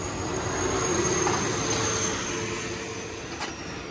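A road vehicle passing close by: a steady rumbling noise with a droning hum that swells and then fades over a few seconds. There is a short click near the end.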